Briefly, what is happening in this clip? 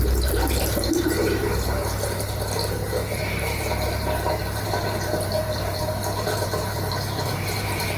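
Water from a tap running into a bathroom sink.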